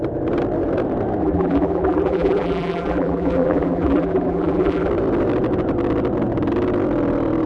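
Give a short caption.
Dirt bike engines running loud, revving up and down several times as the bikes pull away over rough ground.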